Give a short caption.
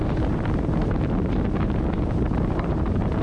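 Motorboat under way: its engine running at a steady pitch, with wind buffeting the microphone.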